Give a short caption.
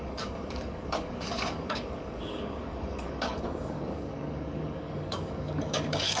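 Stainless steel pots, bowls and utensils clinking and clattering irregularly as they are handled, over a steady low hum.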